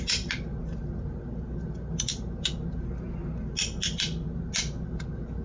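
Metal-and-resin bean slider fidget toy worked back and forth in the hand: sharp clicks as its halves slide and snap into place, mostly in quick runs of two or three, coming every second or two.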